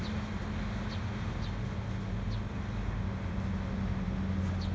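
A boat engine running steadily with a low hum, with a few faint, short, high chirps now and then.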